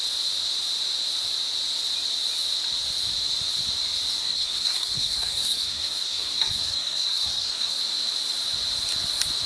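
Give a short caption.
Steady chorus of insects in roadside jungle vegetation: one continuous high-pitched drone that does not change.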